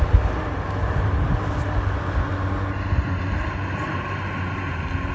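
Toyota Land Cruiser engine pulling steadily in second gear as it climbs a snowy dirt track, a continuous low drone.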